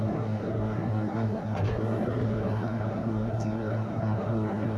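A steady low hum over room noise, with one short thump about one and a half seconds in.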